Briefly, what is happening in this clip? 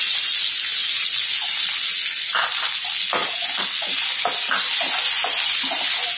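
Onion pieces frying in hot oil with tempering spices and curry leaves in a nonstick pan.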